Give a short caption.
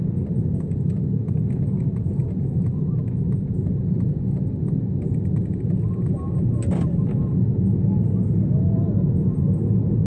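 Car driving, heard from inside the cabin: a steady low engine and road rumble that grows louder as the car picks up speed.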